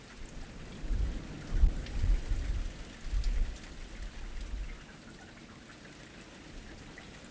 Selva, Puschlav, piove piove
auch im Süden regnet es Bindfäden, Selva auf der Terrasse